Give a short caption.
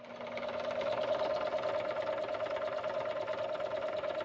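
Bridgeport variable-speed milling head running.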